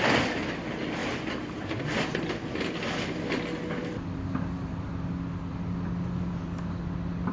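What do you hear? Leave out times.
Demolition excavator's diesel engine running steadily while its bucket tears into a wood-framed building, with timber and debris cracking and crunching.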